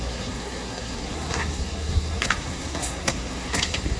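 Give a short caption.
Steady low machinery hum.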